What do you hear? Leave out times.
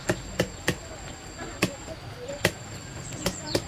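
About ten sharp, faint knocks at irregular intervals: a knife chopping at a jackfruit stalk up in the tree to cut the fruit free.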